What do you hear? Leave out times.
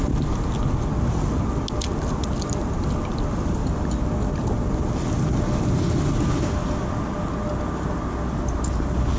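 Wind buffeting the microphone.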